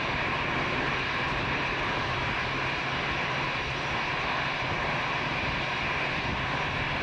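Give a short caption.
Airbus A321's twin jet engines running at taxi power as the airliner rolls close by: a steady whine over a low rumble.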